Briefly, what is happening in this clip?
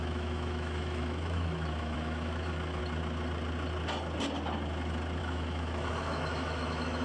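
John Deere 6200 tractor's four-cylinder diesel engine running steadily in place while the front loader is raised and lowered.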